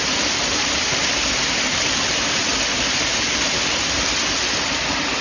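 Tall, narrow waterfall pouring onto rock ledges: a steady, even rush of falling water.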